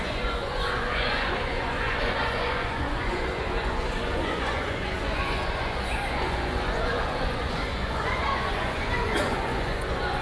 北投站 Beitou, Taipei City - below of the MRT track